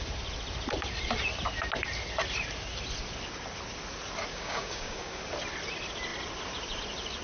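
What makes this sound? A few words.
knife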